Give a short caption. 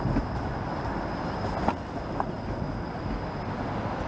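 Bombardier Flexity Outlook low-floor streetcar rolling past close by, its wheels clicking sharply over rail joints and crossing track, with a thin steady high whine over the rumble.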